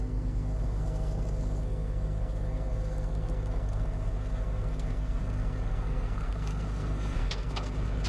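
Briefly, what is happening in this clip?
New Holland Kobelco E50.2 mini excavator's diesel engine running steadily under hydraulic load as it works.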